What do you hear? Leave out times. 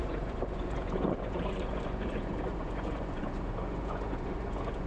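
Steady drone of workshop machinery with a low hum, and scattered metallic knocks and clicks from work going on around the raised locomotive frames.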